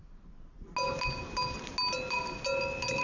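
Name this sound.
sheep bells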